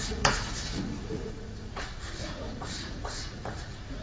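Chalk writing on a blackboard: faint, scattered taps and short scratches.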